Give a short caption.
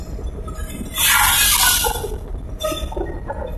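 Ride noise from inside an open-sided vehicle moving along a road.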